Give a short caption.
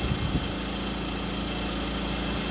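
Steady, unchanging hum of a running motor, with a few light knocks and taps.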